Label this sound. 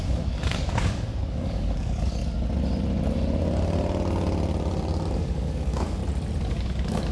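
motorcycle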